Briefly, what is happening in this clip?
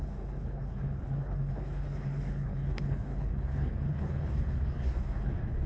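Highway bus's diesel engine and road noise heard inside the cabin while driving.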